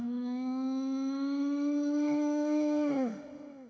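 Channel outro logo sound: one long buzzy note that rises slightly in pitch, then slides down about three seconds in and fades out with echoes.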